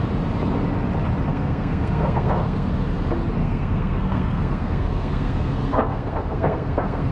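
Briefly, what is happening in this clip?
Heavy-equipment diesel engines running steadily at idle, a constant low rumble.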